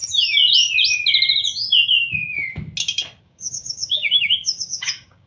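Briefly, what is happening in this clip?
Brown-chested jungle flycatcher singing: bursts of quick high chirps and whistled notes broken by short pauses.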